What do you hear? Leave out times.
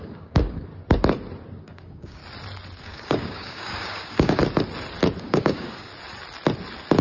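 Aerial fireworks going off: dozens of sharp bangs at irregular intervals, some in quick clusters, over a steady hiss.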